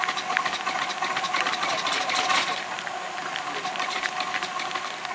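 7¼-inch gauge miniature steam locomotive running along the track: a fast, busy ticking rhythm of exhaust beats and wheels on rail joints, over a steady high tone, easing slightly about two and a half seconds in.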